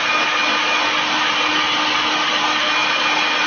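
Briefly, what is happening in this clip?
Electric heat gun running steadily, a continuous rush of hot air with a steady low hum underneath, played over a plastic bottle to shrink it around a battery pack.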